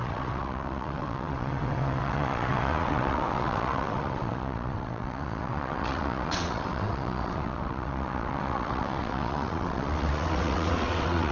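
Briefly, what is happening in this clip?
Road traffic going by.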